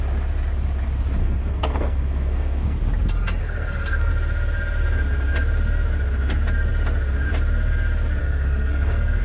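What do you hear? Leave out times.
Off-road vehicle engine running at crawling speed, with a steady low rumble.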